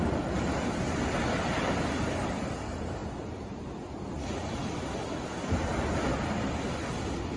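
Small waves breaking and washing up a sand beach, the surf swelling twice, with a low rumble of wind on the microphone. A brief thump about five and a half seconds in.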